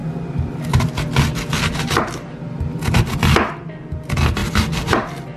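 Kitchen knife slicing through a whole onion on a bamboo cutting board: three runs of quick cuts, each ending with a sharper knock as the blade meets the board.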